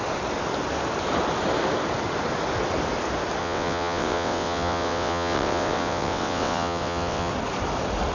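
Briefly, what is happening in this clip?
A fast stream running high and muddy, rushing over rapids in a steady wash of whitewater.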